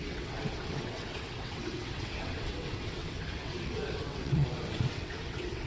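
Steady rush of running water, with faint voices in the background.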